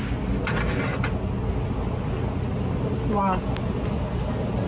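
Crickets trilling: a steady, high-pitched, unbroken insect chorus from the yard. About three and a half seconds in, a person makes a brief voiced murmur.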